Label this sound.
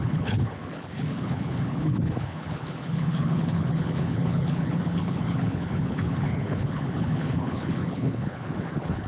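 yard work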